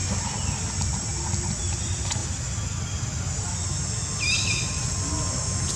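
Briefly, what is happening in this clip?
Steady high-pitched drone of insects over a low background rumble.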